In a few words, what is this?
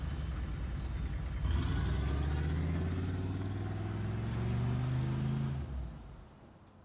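truck exhaust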